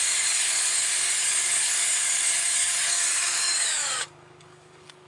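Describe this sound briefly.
Cordless drill spinning a wire brush to clean the gunk off the threads of a brake caliper bracket bolt: two long, loud, steady runs with a short stop between, the pitch sagging as the first run winds down. Before it, a rush of noise swells and fades.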